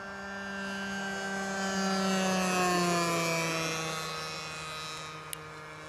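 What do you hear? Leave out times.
The DLE 20 single-cylinder two-stroke petrol engine of a radio-controlled Spacewalker model plane makes a low pass.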